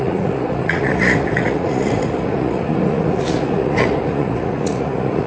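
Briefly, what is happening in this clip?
Metal fork and knife clinking and scraping against a plate while cutting a pancake.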